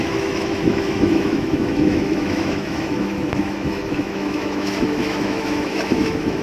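A small outrigger boat's engine running steadily, with wind on the microphone and one sharp click about three seconds in.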